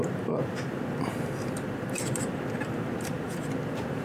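Two short, loud, low sounds in the first half second, then faint clicks and scrapes of a small screwdriver tip against metal as it pries a CCD sensor chip out of its socket.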